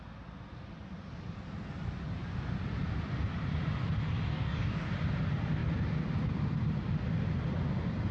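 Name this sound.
jet engine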